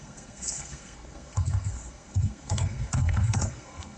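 Computer keyboard being typed on, an irregular run of keystrokes with short gaps between them.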